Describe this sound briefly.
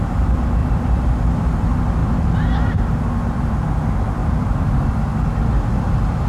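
Steady low rumble of background noise.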